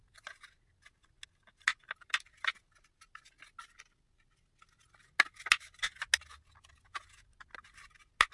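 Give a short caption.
Hard 3D-printed plastic parts being handled and fitted together on a desk.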